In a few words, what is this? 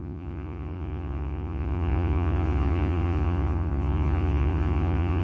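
car exhaust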